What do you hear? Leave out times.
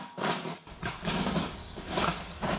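Plastic lid of an Instant Pot Duo Plus pressure cooker being twisted and jiggled on its stainless-steel cooker base: repeated clattering and scraping of lid on rim, over a steady low hum. The lid is stiff and will not come off easily.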